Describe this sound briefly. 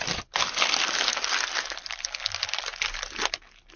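Close-up eating sounds: crunchy bites and wet chewing of Burger King fast food, including bites into a wrapped burger, in dense runs with a few short pauses.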